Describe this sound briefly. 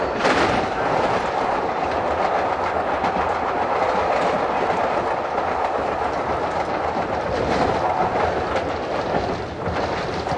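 Pacific Electric 'Hollywood' interurban car 1801 running along the track, heard from inside just behind the motorman.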